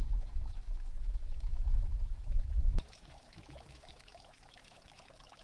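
Wind buffeting the microphone as a loud low rumble, cutting off suddenly about two and a half seconds in. After that comes a much quieter faint trickle of water.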